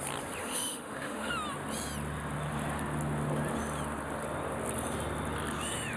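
Gulls calling in short rising-and-falling cries over a flock of waterbirds on the water. From about a second in, a steady low motor drone joins underneath.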